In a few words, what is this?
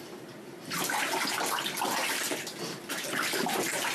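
bath water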